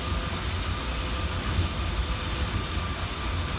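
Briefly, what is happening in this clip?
Osaka Monorail train running steadily along its elevated concrete guideway, heard from inside the front cab. A constant low rumble of rubber tyres on the track beam, with a faint steady whine above it.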